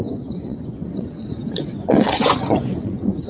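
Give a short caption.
Seawater sloshing and splashing against the side of a kayak in uneven swells, with a few sharp knocks and clicks.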